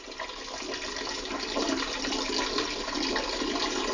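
Toilet flushing: a steady rush of water that swells up over the first second and keeps going.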